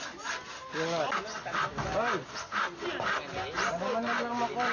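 Hand saw cutting through timber, with steady back-and-forth strokes about two or three a second.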